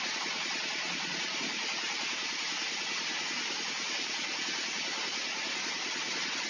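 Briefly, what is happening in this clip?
Engine-driven mobile band sawmill running steadily, a fast, even engine beat under a constant high hiss from the blade, while a log is fed through the saw.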